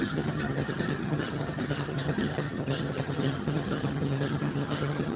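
Dense crowd din with large brass hand cymbals clashing repeatedly, about two or three strokes a second, over the beat of a barrel drum in a festival procession.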